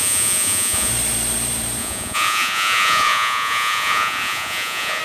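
A CNC cutting torch hissing steadily as it cuts steel plate. About halfway through it gives way abruptly to an angle grinder whining against steel, its pitch wavering as it bears on the metal.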